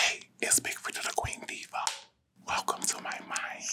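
A person whispering close into a studio microphone, with a short pause about halfway through. Near the end a steady high hiss comes in.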